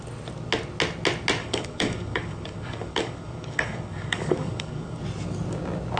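Quick light clicks of a plastic baby spoon tapping and scraping against a plastic plate: a run of about six in just over a second, then a few scattered ones.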